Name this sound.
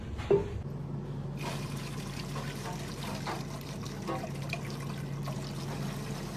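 pouring milk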